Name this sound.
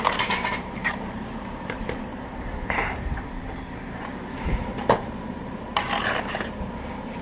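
trowel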